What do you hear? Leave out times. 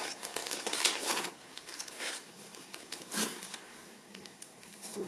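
Crunchy slime being squeezed and worked by hand: a continuous, irregular run of crackles and crinkles.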